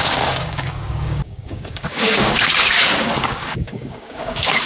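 A car tyre rolling over and crushing small objects in a string of quick clips: cracking and crunching, with abrupt cuts between them.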